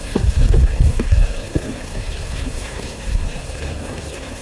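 Footsteps climbing stone steps and dry dirt, with several steps in the first two seconds, over a steady hiss of outdoor background noise.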